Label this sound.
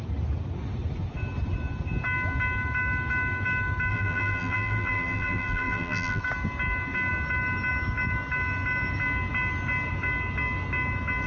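crossing bell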